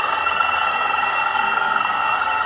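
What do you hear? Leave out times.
Portable 12-volt high-pressure PCP compressor running, filling an air rifle's cylinder toward 250 bar, with the fast chugging of its piston.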